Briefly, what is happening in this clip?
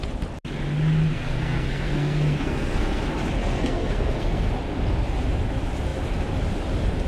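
Wind rushing over the microphone of a moving bicycle, with tyre hiss on wet pavement and the low hum of nearby motor traffic.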